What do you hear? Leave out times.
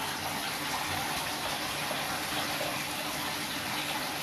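Small decorative frog fountain, its stream of water splashing steadily into the basin below.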